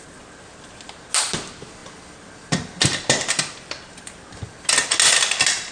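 Aluminium CanCooker pot and lid clanking as the lid is fitted and the pot is handled on a glass-top stove. A few separate sharp knocks come first, then a quick run of metal clatter about five seconds in.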